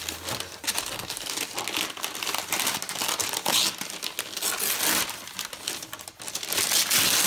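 Brown wrapping paper rustling and being torn as a present is unwrapped, with louder rips about three and a half seconds in and near the end.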